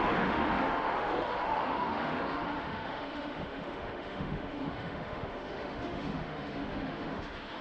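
A motor vehicle passes close by, loudest right at the start and fading over the next two or three seconds. A steady rushing noise remains, with a few faint high chirps near the end.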